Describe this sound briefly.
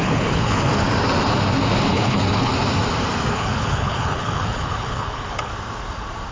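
A PKP EP07 electric locomotive and its passenger coaches rolling past on the near track.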